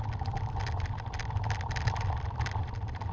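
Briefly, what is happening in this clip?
Mountain bike rolling over a stony dirt track, with tyres crunching on gravel and many small rattles and clicks from the bike. A steady low rumble of wind buffets the camera's microphone.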